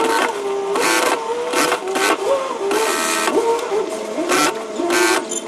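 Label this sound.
sewing machine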